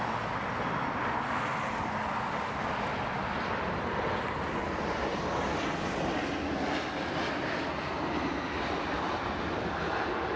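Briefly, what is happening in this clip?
Boeing 787 jet engines running at high power as the airliner starts its takeoff roll: a steady, loud engine noise.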